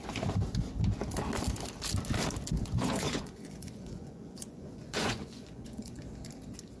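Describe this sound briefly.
Handling noise from the plastic-framed control board of an opened Panasonic induction rice cooker and small hand tools: scattered clicks, taps and rustles.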